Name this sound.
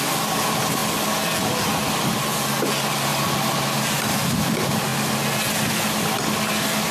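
machinery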